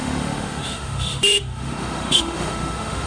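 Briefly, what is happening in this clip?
Motorcycle engine running steadily under rushing air.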